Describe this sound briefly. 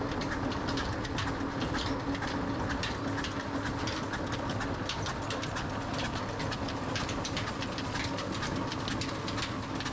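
Old diesel engine with a large flywheel running steadily under load, with a dense, rapid clatter, driving a tubewell pump by a flat belt.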